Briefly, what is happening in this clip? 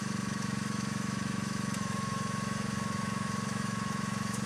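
Airless line striper's gasoline engine running steadily at constant speed, driving the paint pump while water is flushed through the hose and out of the spray gun.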